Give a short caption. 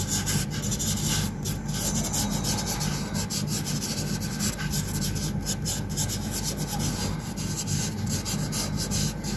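Fingers rubbing and blending pastel on paper: faint, continuous dry rubbing in many short strokes.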